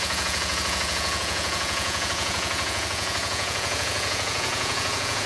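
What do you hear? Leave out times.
BMW G650GS's single-cylinder four-stroke engine idling steadily.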